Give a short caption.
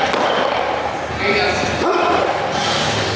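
Indistinct background voices in a gym.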